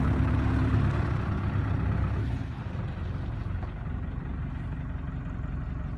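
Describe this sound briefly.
The four-cylinder diesel engine of an Iveco 75E14 7.5-tonne lorry, running as the lorry drives past and away.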